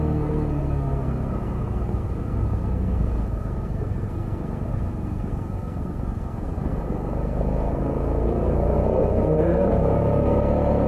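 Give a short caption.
City street traffic heard from a moving bicycle: cars and motorcycles running and passing.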